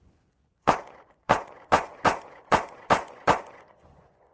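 Seven pistol shots from a dirt-fouled Smith & Wesson Shield semi-automatic, a first shot followed by six more at about two to three a second, each with a short ringing tail. The pistol is running again after a drop of oil on its slide rails and magazine.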